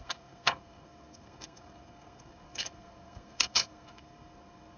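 A handful of short, sharp clicks and taps from small parts being handled on a wooden desk, the loudest a quick pair about three and a half seconds in, over a faint steady hum.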